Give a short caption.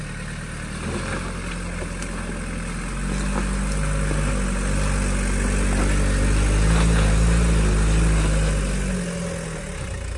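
Old solid-axle Toyota Hilux 4x4's engine working under load as the truck crawls over rock steps.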